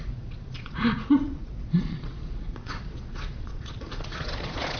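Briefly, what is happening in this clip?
Crunching and chewing on a hard, crisp snack, with sharp irregular crunches.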